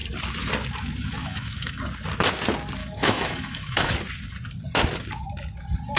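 Footsteps through a reed swamp: dry reed stalks rustling, then cracking and snapping underfoot five times, about once a second.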